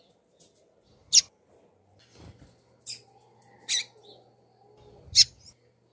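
Female double-collared seedeater (coleiro) giving short, sharp, high call notes, four of them at uneven intervals. These are the female's calls that keepers play to get male coleiros and papa-capins going.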